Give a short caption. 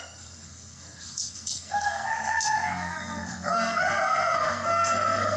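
Roosters crowing: several long, drawn-out crows one after another, with a few short clicks in the gap between them.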